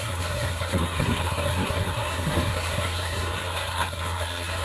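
Solis 4515 4WD tractor's diesel engine running steadily while pulling a plough through soil, with a few low thumps between a half and two and a half seconds in.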